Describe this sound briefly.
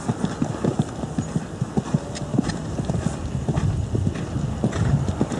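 Hoofbeats of a horse cantering on a sand arena surface.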